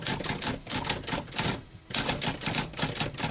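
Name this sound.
typewriter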